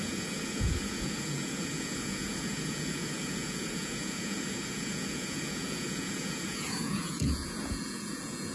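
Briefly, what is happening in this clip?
Steady low hiss.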